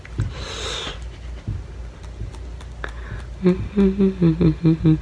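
A breathy exhale about half a second in. From about three and a half seconds in, the same voice makes a run of short wordless pitched sounds, about four a second.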